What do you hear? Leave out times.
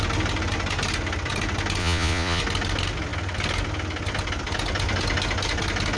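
Ford 201 3.3-litre three-cylinder diesel engine running rough just after starting, with a fast, uneven clatter of firing pulses. The roughness was later improved by adjusting the injection timing.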